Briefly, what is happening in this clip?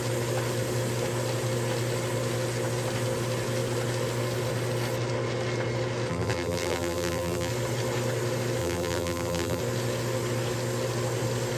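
Atlas TH54 lathe running steadily under its electric motor and belt drive, a constant hum with a hiss over it. A cloth strip is held against the spinning chuck.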